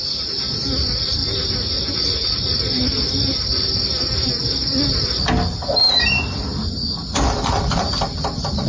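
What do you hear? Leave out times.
Crickets chirping steadily in a high, finely pulsing trill.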